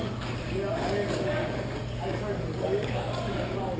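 Ice hockey game sounds in a rink: distant voices calling out over the ice, with scattered clicks and knocks of sticks, puck and skates, over a steady low hum.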